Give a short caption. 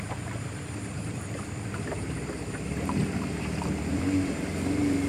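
A riverboat's motor running steadily under the rush of water and wind.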